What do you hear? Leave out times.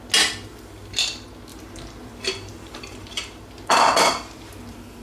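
Opened cockle shells clicking and clacking against one another and the frying pan as they are set one by one onto the hake, in irregular bursts with a few louder clatters.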